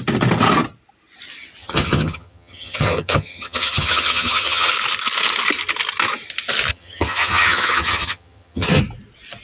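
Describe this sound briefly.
Hands rummaging over a Kia Picanto's fabric seats and plastic trim, clearing the car out: rustling, scraping, crinkling and clicks that come and go irregularly.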